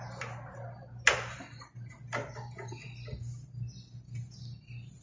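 Sharp metallic clicks and taps of a screwdriver working in a mortise door lock's metal case, with one loud click a little under one and a half seconds in and a few lighter ones around it, over a low steady hum.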